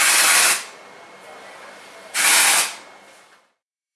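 Aerosol can of dry shampoo sprayed into hair twice: a hiss of about three-quarters of a second, then a shorter one about two seconds in.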